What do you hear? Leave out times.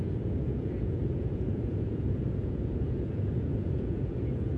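Jet airliner cabin noise while taxiing: a steady low rumble of the engines at low thrust and the aircraft rolling along the ground, heard from inside the cabin.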